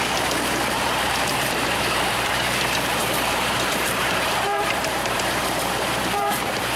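Small-scale passenger train running along the track, a steady rushing rumble with a low hum under it. There are two short toots from the locomotive, about four and a half seconds in and again a second and a half later.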